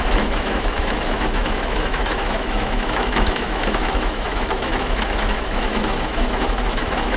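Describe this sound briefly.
Steady rain falling on a window pane, an even hiss of drops, with a constant low hum underneath.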